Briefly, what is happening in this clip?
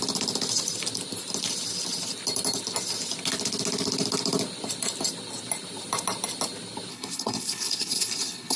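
Metal fork scraping and clinking against a glass and a ceramic plate as grated pecorino is worked into a raw egg.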